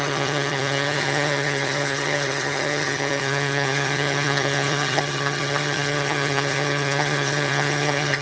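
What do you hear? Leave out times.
Kenwood Chef A701A stand mixer's motor running steadily at speed 4, driving the A789 mincer attachment as it pushes cooked rice through the coarse screen. A constant electric hum with a few steady whining tones above it.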